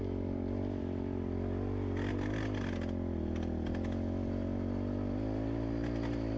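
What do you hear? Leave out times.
Dirt bike engine running under way.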